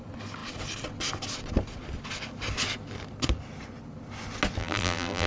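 Handling noise from a cross stitch kit's printed paper: soft rustling broken by a few sharp taps and clicks, the loudest about four and a half seconds in.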